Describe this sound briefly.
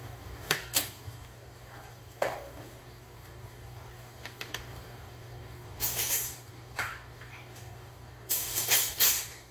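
Metal mini bundt cake pan knocking and clattering against a wire cooling rack as it is flipped and tapped to turn out the cakes: scattered sharp knocks.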